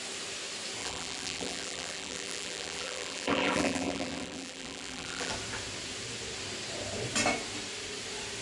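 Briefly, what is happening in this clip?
Grated carrot sizzling in ghee in an aluminium kadai, a steady hiss.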